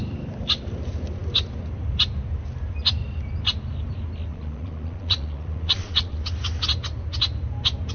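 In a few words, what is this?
red-winged blackbird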